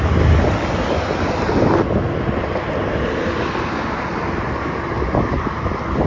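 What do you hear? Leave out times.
Road and wind noise from a moving vehicle.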